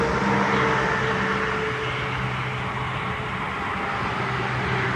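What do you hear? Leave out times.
Steady mechanical hum of a running motor, with several held tones that slowly drift in pitch over a background rush.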